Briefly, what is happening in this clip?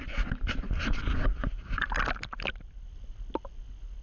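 Lake water splashing and sloshing around a camera in its waterproof housing as it dips into the shallows, with many sharp clicks.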